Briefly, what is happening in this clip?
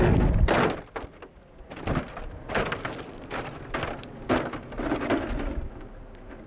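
Brushless electric motor of a Traxxas Slash RC truck whining and changing pitch as it flies off a jump.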